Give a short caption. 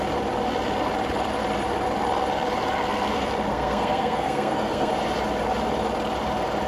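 A helicopter hovering low over the road, its rotor and turbine running steadily.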